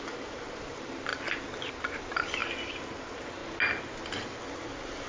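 A few light clinks and taps of kitchen utensils and cookware, with one sharper knock just before four seconds in, over a faint steady background hiss.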